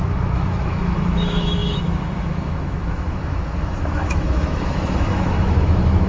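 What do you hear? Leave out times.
Steady low background rumble and hum, with a few faint clicks of wires being twisted and stripped by hand.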